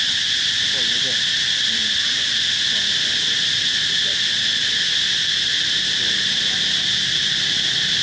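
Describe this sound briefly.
Tropical insect chorus, a steady high-pitched drone with no break.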